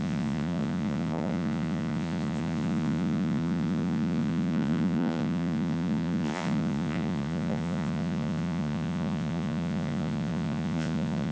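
Steady low mains hum of an aquarium pump running, with a few short knocks about four and a half and six and a half seconds in.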